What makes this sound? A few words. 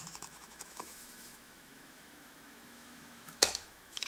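shaker cup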